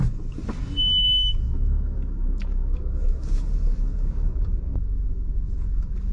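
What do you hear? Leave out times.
Low steady rumble of a Maruti Suzuki car's engine heard inside the cabin during a slow reversing manoeuvre.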